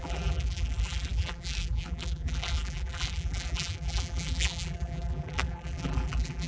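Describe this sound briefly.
Chalk being crumbled, giving a dense run of small crunches and crisp crackles over a steady low hum.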